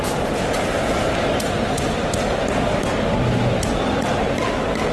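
Fishmonger's cleaver chopping fish on a cutting block: sharp knocks at a steady pace of about three a second, starting about one and a half seconds in, over the steady background noise of the market hall.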